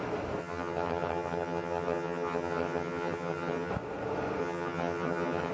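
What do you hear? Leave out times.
Sharp VH3 milling machine running under power, its vertical power feed travelling upward: a steady mechanical hum with several steady whining tones.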